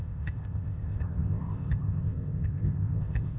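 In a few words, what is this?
turn signal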